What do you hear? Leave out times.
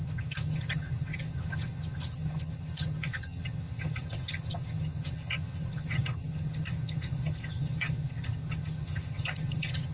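A cat eating shredded wet cat food from a plate: faint, rapid chewing and lip-smacking clicks, with a few louder clicks, over a steady low hum.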